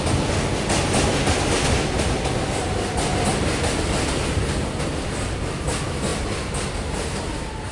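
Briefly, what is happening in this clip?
R160B subway train with Siemens propulsion pulling in and braking.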